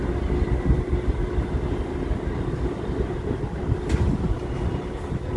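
New York City subway train pulling away from an outdoor station, a steady low rumble of wheels on rail with a faint steady hum. A single sharp click cuts through about four seconds in.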